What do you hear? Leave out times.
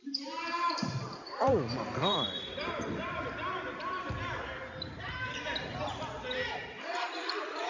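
Basketball being dribbled on a hardwood gym floor, with sneakers squeaking and players' voices echoing in a large gym.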